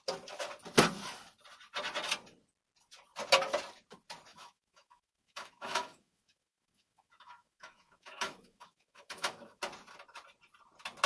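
Packaging handled during an unboxing of computer parts: rustling and light knocks in short, irregular spells, with one sharp click about a second in.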